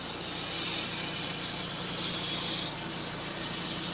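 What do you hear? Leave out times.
Wood-Mizer LT35 band sawmill running, its engine steady and the band blade sawing through a cedar cant with a hissing cut.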